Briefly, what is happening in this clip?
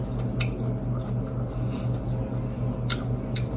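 Close-up chewing of cooked broccolini: irregular crisp crunches and wet mouth clicks, over a steady low hum.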